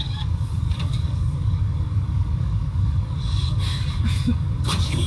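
Steady low rumble of an idling car, heard from inside the cabin.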